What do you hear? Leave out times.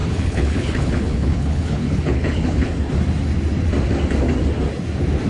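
Covered hopper cars of a grain train rolling past: a steady loud rumble of steel wheels on rail with scattered clicks over the joints, and a faint high wheel squeal a few times.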